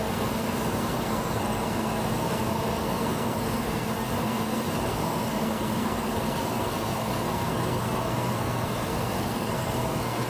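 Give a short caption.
Cessna Grand Caravan EX's single turboprop engine and propeller droning steadily, heard inside the cockpit on final approach: a loud, unchanging rush with steady humming tones.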